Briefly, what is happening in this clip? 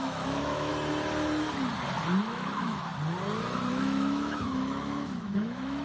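An off-road Corvette's engine revving up and down over and over as it spins its rear tires in donuts, with the tires squealing and skidding on the asphalt throughout.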